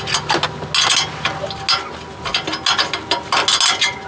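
Stainless steel folding fire pit being assembled: a string of irregular metallic clicks and clinks as its panels and grate are fitted into place.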